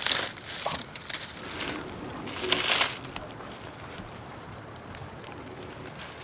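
Dry fallen leaves crinkling and rustling as hands brush through leaf litter. There are two louder bursts, one just under half a second in and one about two and a half seconds in, then a softer rustle.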